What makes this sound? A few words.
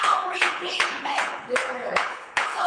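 hand clapping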